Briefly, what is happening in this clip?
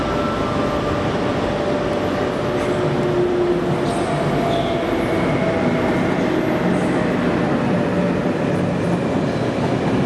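Passenger train of Corail coaches hauled by a CP series 5600 electric locomotive rolling past through the station, a steady heavy rumble of wheels on rails with thin wheel squeal.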